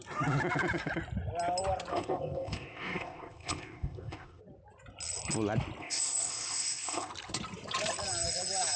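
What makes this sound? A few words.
fishing reel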